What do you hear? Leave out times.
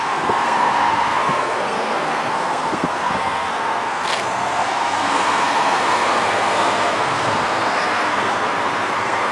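Road traffic noise.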